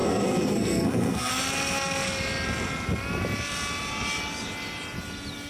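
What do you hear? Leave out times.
Small rear-mounted electric motor and propeller of an EPP foam RC model plane whining overhead, several tones drifting slightly in pitch and fading as the plane moves away.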